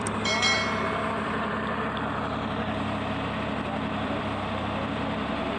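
Swaraj 960 FE tractor's diesel engine running steadily while it powers a Bull backhoe attachment digging a trench, with background voices. A brief high-pitched whistle-like sound rises over it about half a second in.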